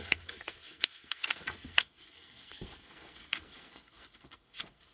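Paper instruction sheet being turned over and smoothed flat: rustling and crinkling with a string of sharp crackles.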